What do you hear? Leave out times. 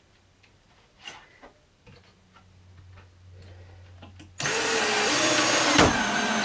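Power drill driving screws into timber shelving.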